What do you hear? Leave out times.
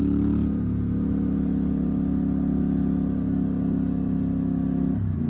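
Motorcycle engine running under load on a rough dirt road, its note rising and falling with the throttle.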